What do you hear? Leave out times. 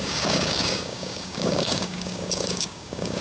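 Domestic cat purring close to the microphone, rising and falling with each breath, with a few soft rustles in between.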